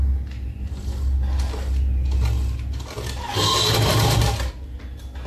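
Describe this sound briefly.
Sewing machine stitching through fabric, running with a steady low hum.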